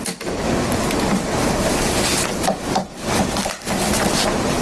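Rubbing and rustling noise with several short, sharp knocks, like objects being handled and shifted close to the microphone.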